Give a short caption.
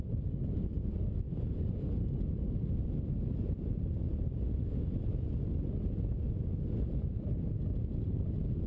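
Airflow buffeting the microphone of a camera mounted on a hang glider in flight: a steady low rumble of wind noise.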